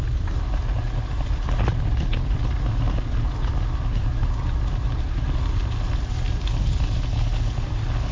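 Wind buffeting the microphone during an e-bike ride, a steady low rumble with scattered small clicks and rattles. A short high ringing note comes near the end.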